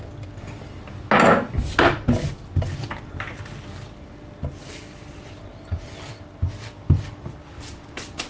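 A thin metal blade scraping melted plastic off a glass hob in short, sharp strokes: two loud ones early, scattered lighter ones, then three loud ones in quick succession near the end.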